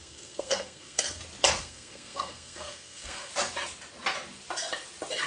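Metal spoon scraping and stirring an egg-and-salami filling in a frying pan while it sizzles, in irregular strokes a little over once a second.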